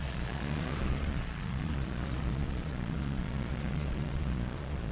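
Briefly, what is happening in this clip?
Street traffic on a wet road: a steady low rumble of engines under a constant hiss of tyres and rain-wet ambience.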